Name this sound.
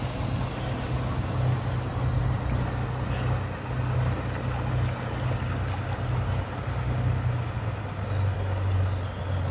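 barge engine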